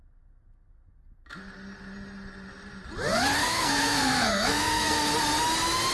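FPV quadcopter's brushless motors: a steady low idle hum starts about one and a half seconds in, then about three seconds in it jumps to a loud whine as the drone lifts off, its pitch swooping up and down with the throttle.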